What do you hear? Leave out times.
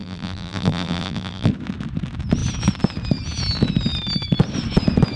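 Fireworks display: a rapid, dense run of launch thumps and bursting bangs from multi-shot barrages.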